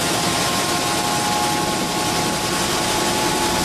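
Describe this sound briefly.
Helicopter engine and rotor running on the ground before take-off, heard from inside the cabin.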